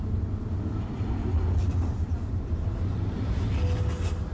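A steady low rumble of a vehicle running, from a street-traffic ambience added to the footage, with two brief hissy swells partway through.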